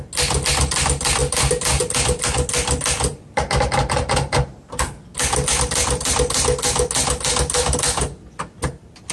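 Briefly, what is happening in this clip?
A 1949 Underwood Champion Finger Flite manual typewriter being typed on: quick runs of key strokes, each typebar clacking against the platen, broken by short pauses.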